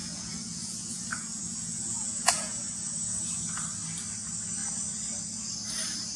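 Steady, high-pitched insect chorus droning throughout. A single sharp click about two and a half seconds in, with a few faint short chirps around it.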